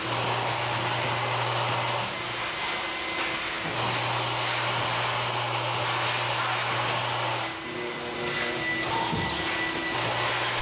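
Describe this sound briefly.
Machinery of an automated robotic production cell running.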